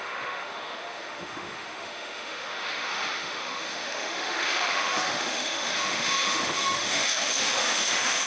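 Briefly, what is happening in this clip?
ATR 72 twin-turboprop airliner on landing approach passing low overhead.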